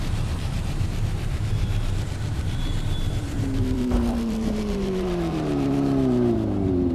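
Motor scooter engine running, its pitch falling steadily over the last few seconds as it slows, over a steady low traffic hum.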